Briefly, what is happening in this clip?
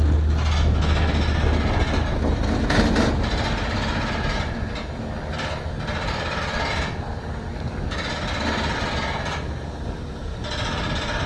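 Motor-driven hose reel on an aviation fuel pump winding the fuel hose back in.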